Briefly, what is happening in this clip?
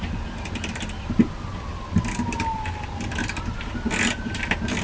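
A 1/4-inch drive hand ratchet with a 1/2-inch socket clicking in irregular runs as a lag bolt is driven through a steel mount bracket into the wall.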